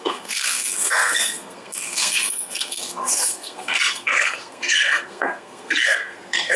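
A person slurping spicy fire-chicken instant noodles: a run of loud, wet slurps, a dozen or so short pulls with brief pauses between.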